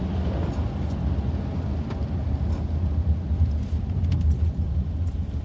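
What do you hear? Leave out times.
Engine and road noise inside a moving car's cabin: a steady low rumble.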